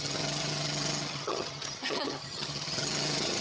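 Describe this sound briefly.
Small motorbike engine running while riding.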